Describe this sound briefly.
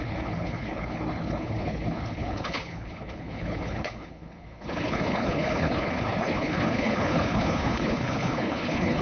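Engine-driven wood chipper running steadily.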